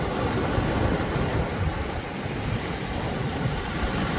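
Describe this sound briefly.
Sea waves washing and breaking against a rocky shore lined with concrete tetrapods: a steady wash of surf with an uneven low rumble underneath.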